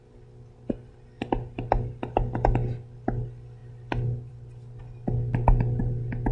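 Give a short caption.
A stylus tapping and clicking on a tablet's screen in irregular quick clusters as handwriting is written, with short pauses between words, over a steady low electrical hum.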